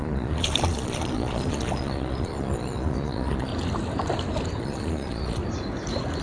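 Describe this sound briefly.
Shallow river water sloshing and splashing, with several sharper splashes, as a hooked mirror carp thrashes beside a wading angler and is drawn into the landing net.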